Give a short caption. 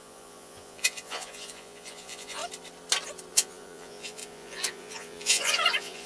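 Scattered light clicks and taps of steel nuts and bolts being handled and threaded by hand onto engine mounting bolts under the mower's steel deck plate.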